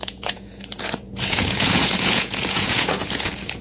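Clear plastic zip-top bags of wax melts crinkling as they are handled. A few light clicks at first, then steady crinkling from about one and a half seconds in until near the end.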